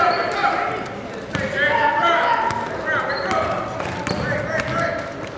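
Basketball bouncing repeatedly on a gym floor during play, with spectators' and players' voices shouting and chattering throughout, echoing in a large gym.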